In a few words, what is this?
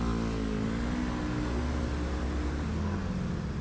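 motorcycle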